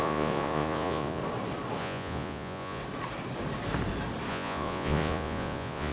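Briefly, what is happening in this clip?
Bowling alley din: balls rolling down wooden lanes with a steady rumble, and pins clattering now and then from many lanes at once, over the running pinsetter machinery. A steady whine runs through it all.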